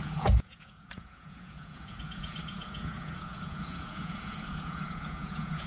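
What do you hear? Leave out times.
Outdoor ambience of insects chirping in a steady, evenly pulsing rhythm.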